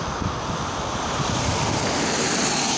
Sound effects > Vehicles
tampere car23
car, automobile, vechicle